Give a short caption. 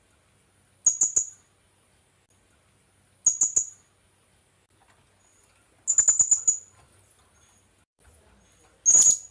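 Philippine hanging parrot (kulasisi) calls.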